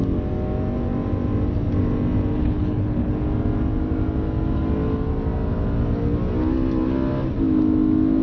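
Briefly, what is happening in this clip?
BMW M3 E92's V8 engine heard from inside the cabin under hard driving, its pitch repeatedly climbing under acceleration and dropping back at each gear change or lift.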